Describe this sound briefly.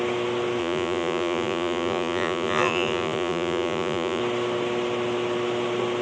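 Steady electrical hum with hiss, made of several constant tones, with a few faint short high sounds scattered through it.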